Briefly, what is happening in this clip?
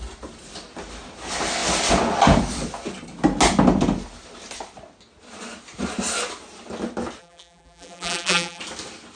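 Cardboard packaging being handled: inserts and flaps scraping and rustling against a box, with a few sharp knocks.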